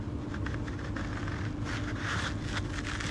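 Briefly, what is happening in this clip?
Steady low hum of room background noise.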